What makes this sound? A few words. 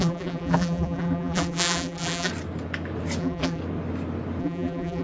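cordless drill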